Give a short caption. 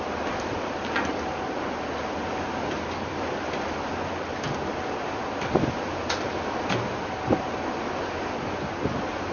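Steady rush of wind and water heard from the deck of the coastal ship MS Finnmarken under way, with a few short knocks scattered through it.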